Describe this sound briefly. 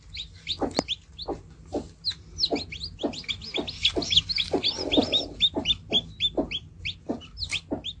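Newly hatched chicks peeping: many short, high calls in fast runs, overlapping from several birds.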